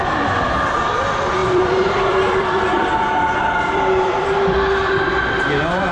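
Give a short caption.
Indistinct chatter of several spectators' voices in an ice rink arena.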